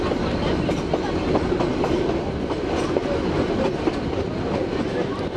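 Nilgiri Mountain Railway carriage rolling along the metre-gauge track, heard from inside by an open window: a steady rumble with a continual light clatter of wheels over rail joints.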